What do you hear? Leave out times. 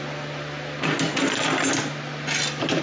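Steel brake-line tubing and flaring-tool parts clattering and clicking as they are handled over a metal workbench and tool case.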